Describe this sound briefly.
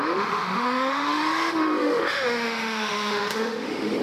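Car engine revving hard in a burnout.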